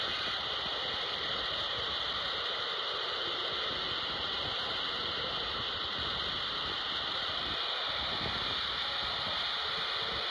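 Handheld scanner's speaker on 27.255 MHz AM putting out a continuous data transmission: a steady, high-pitched buzzing rush with no pauses.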